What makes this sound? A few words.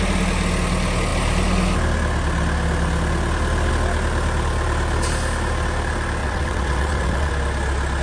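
telehandler engine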